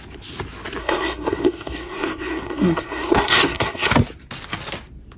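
Paper packing and a card insert rustling and crinkling as they are pulled out of a leather handbag, with a sharp, louder crackle about three seconds in.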